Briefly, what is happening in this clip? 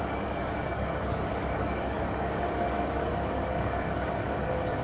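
Fendt 828 Vario tractor running steadily under load as it pulls a working muck spreader across a field, a constant low rumble with several steady held tones over it.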